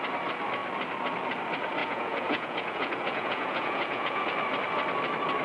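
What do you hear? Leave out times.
A machine running with a rapid, regular clicking over a steady whine, growing gradually louder.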